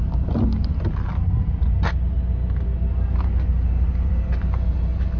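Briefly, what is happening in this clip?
Rear door of a Chevrolet Equinox being opened.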